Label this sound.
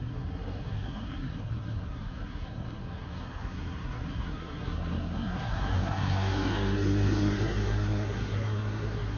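motor vehicle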